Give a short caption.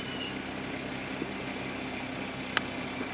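A vehicle engine idling with a steady low hum.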